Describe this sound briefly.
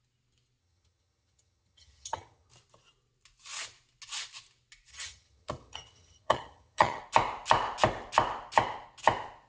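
Big vintage Chinese cleaver chopping red onion on a wooden cutting board.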